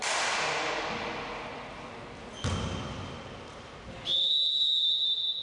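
A sharp bang that echoes through the sports hall and fades over about two seconds, a thud a little before the three-second mark, then a long, steady, high referee's whistle blast starting a little after four seconds in.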